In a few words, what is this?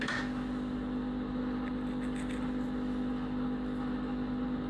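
scissors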